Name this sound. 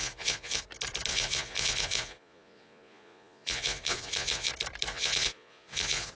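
typewriter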